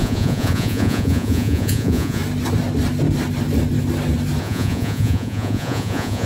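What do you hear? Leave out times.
A sponge rubbing shampoo mixture into a small dog's wet coat: quiet, irregular scrubbing, over a steady low hum.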